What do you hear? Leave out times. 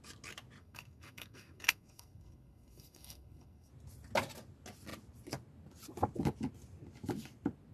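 Scissors cutting a printed paper photo: quiet, irregular snips in short runs, with some paper rubbing between cuts.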